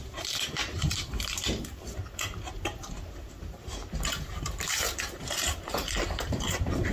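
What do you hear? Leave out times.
A person chewing crisp leafy greens close to the microphone.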